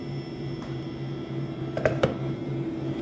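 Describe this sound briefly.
Laguna CNC router's stepper drives whining steadily as the spindle head moves up off the Z-zero touch plate.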